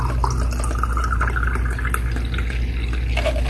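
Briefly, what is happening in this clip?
Water poured from a plastic measuring cup into a glass jar, its pitch rising as the jar fills.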